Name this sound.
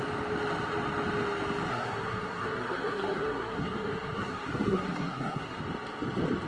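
tractor engine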